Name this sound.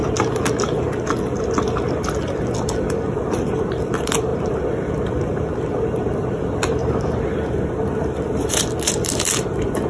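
lettuce crunching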